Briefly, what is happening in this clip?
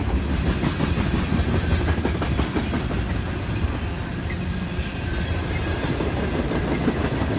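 Freight cars of a CSX mixed freight train rolling past close by: a steady rumble and clatter of steel wheels on the rails.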